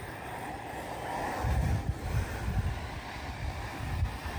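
Wind buffeting the microphone over the distant sound of ARRMA Typhon 6S brushless electric RC buggies racing on a dirt track, with one sharp knock about four seconds in.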